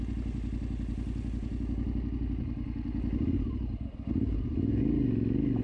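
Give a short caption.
Yamaha Ténéré 700's parallel-twin engine running through an Akrapovič exhaust with the dB killer removed, pulling steadily along a dirt track.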